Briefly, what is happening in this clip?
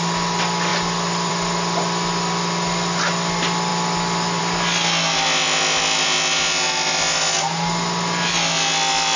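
Electric bench buffer running steadily with a stitched cloth buffing wheel.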